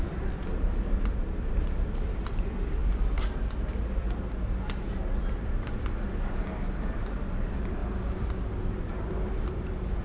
Rotovški trg, Maribor - summer night walk
Maribor, Slovenia, 27 June 2014